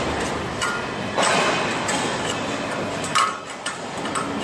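Steel bar striking freshly welded steel studs to knock off the ceramic ferrules left from stud welding, several sharp metallic clinks and knocks, the loudest about three and a half seconds in.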